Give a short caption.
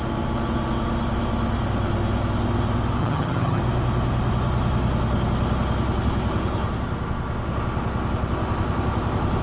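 Mercedes-Benz Citaro C2 G articulated bus's engine running.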